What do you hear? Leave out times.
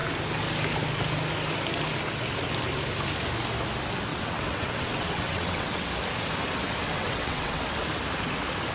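Garden fountains and running water in ornamental pools, a steady splashing hiss.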